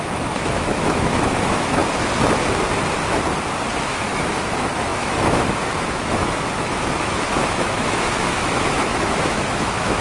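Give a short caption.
Rough sea.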